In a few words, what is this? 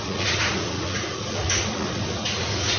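room noise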